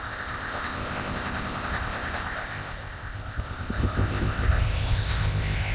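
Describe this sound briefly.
Engines of a slow-moving column of 6x6 military cargo trucks.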